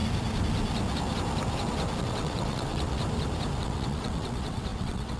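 Wind buffeting the microphone in an uneven low rumble, with a faint high chirping pulsing about five times a second behind it.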